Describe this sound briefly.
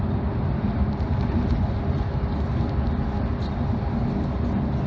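Steady low rumble inside a road coach travelling at highway speed: engine hum and tyre noise, with a few faint light clicks.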